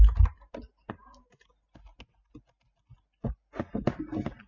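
Scattered clicks of a computer mouse and keyboard, with a denser run of clicks in the last second and a half, and a short thump right at the start.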